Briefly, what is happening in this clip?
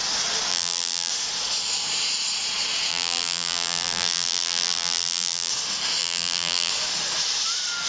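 Loud, steady hiss of steam from a small Abt rack steam tank locomotive blowing off through its open cylinder drain cocks as it moves slowly off.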